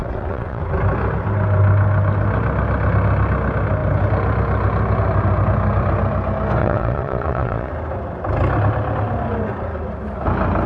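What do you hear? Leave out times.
Belarus 510 tractor's diesel engine running under load as its front loader digs into straw and lifts it, the engine note rising and falling with the work.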